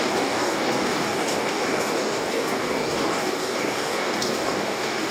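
Steady splashing hiss of free-flowing hot-spring water running into an open-air bath and spilling over its edge.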